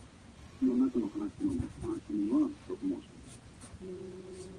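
Graphite pencil drawing on paper: faint, short scratching strokes, several in the second half, under a quiet voice talking in the background.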